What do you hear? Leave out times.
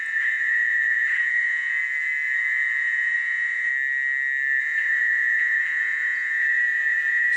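A dense chorus of frogs calling after rain: a steady, high-pitched drone of many overlapping calls.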